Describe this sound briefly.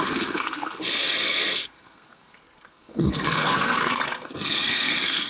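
A scuba diver breathing through an open-circuit regulator underwater.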